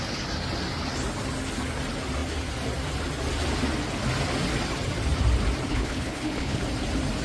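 Steady rush of running water, as floodwater flows in a flooded bathroom.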